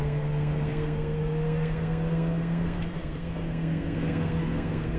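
2022 Suzuki GSX-R750's inline-four engine running at a steady, even pitch under way, creeping slightly higher over the first few seconds, over a rush of wind noise.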